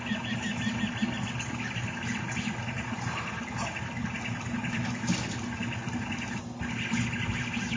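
Rostock MAX delta 3D printer running a print: its stepper motors whine in shifting pitches as the print head moves quickly, over the steady hum of its cooling fans.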